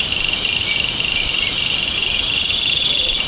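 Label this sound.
insects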